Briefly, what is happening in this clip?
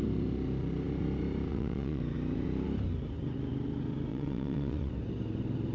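Motorcycle engine under way, with wind rumble on the microphone.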